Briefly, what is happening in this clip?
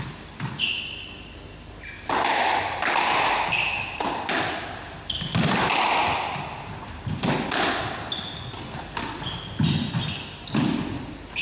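A squash rally.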